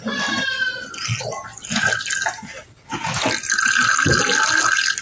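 Thin streams of milk from a cow's teats falling into a hand-held conch shell: a faint liquid trickling and dripping, louder and steadier in the last couple of seconds.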